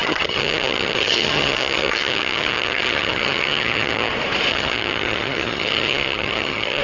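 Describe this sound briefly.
Ice hockey rink sound picked up close to a skating player.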